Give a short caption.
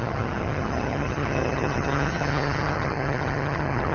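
Road traffic: a motor vehicle passes close by.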